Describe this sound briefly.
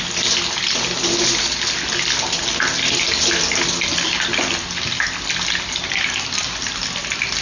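Cornflour-and-egg coated mutton chops frying in hot oil in a pan: a steady sizzle with many small crackling pops.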